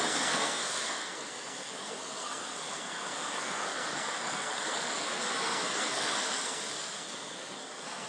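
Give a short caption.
Ocean surf breaking and washing up a sandy beach.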